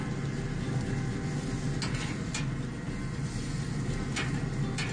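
Chicken and vegetable skewers sizzling as they sear on the hot grates of an Oklahoma Joe's Rider DLX pellet grill, over a steady low hum from the grill's fan. A few sharp clicks come at intervals.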